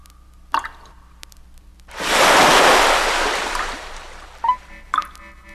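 Water drops plinking, each with a short ringing pitch, a few spaced about a second apart. About two seconds in, a wave of surf rushes in loudly and fades away over about two seconds, followed by more plinking drops near the end.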